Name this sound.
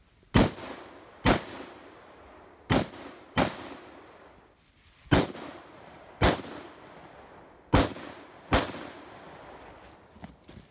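rifle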